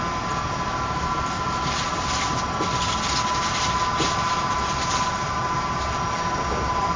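Steady running noise of a train heard from inside the carriage: a low rumble under a constant high whine of several tones, with brief hissing rushes in the middle.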